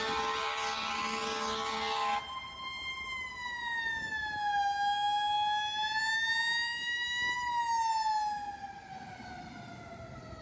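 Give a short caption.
Fire apparatus siren wailing in slow rises and falls.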